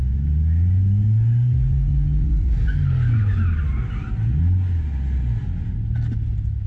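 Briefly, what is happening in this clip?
Car engine heard from inside the cabin, revving up and dropping back again and again as the car accelerates through the gears.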